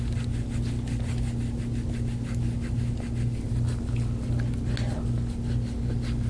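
Gua sha tool scraping back and forth over the skin of the upper back and shoulder, a soft rubbing scrape, over a steady low hum. One sharp click about four and a half seconds in.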